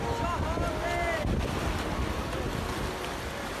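Wind buffeting the microphone with a rush of surf behind it. Voices are heard briefly in the first second and a half, with a single bump on the microphone partway through.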